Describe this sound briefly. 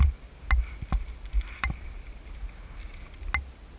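Motorcycle heard from a camera mounted on the bike.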